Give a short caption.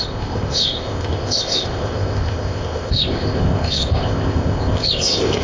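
Outdoor ambience.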